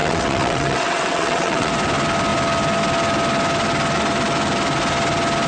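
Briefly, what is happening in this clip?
Helicopter in flight heard from on board: loud, steady rotor and turbine noise with a low pulsing rumble and a steady high whine at two pitches.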